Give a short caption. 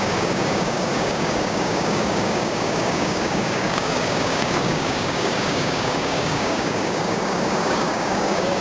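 Steady rush of flowing river water, with faint distant voices calling now and then.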